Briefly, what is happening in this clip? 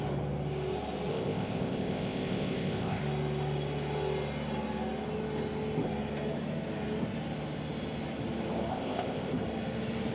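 2010 Bobcat S250 skid steer's diesel engine running steadily under throttle as the machine drives, its pitch dipping and rising a few times with engine speed.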